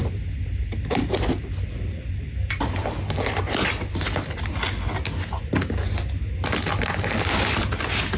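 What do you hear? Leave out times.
A cardboard kit box being slit and worked open.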